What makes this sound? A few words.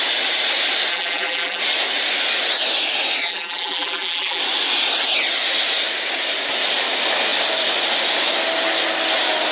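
rushing noise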